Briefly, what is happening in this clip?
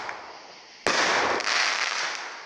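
A consumer firework cake, a nine-shot "Fire Breather", firing into the air.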